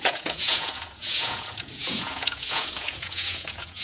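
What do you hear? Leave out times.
Short-handled grass broom sweeping bare dirt.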